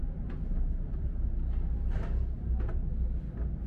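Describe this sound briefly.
Steady low rumble of a vehicle in motion, with scattered sharp clicks and knocks over it.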